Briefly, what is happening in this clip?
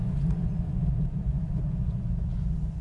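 Off-road vehicle's engine and drivetrain rumbling at low speed, heard from inside the cab.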